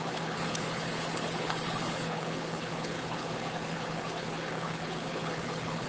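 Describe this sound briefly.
Whirlpool-built Hampton Bay 25-pint dehumidifier running steadily: its reciprocating compressor hums under the rush of the fan drawing air through the coil. The compressor is still building head pressure after start-up, its power draw slowly climbing.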